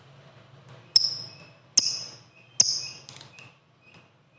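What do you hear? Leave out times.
Lovebird giving several short, shrill calls.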